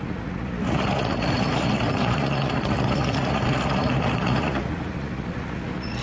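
Boat's anchor chain rattling quickly through the windlass for about four seconds, starting about half a second in, over the steady hum of the boat's engine.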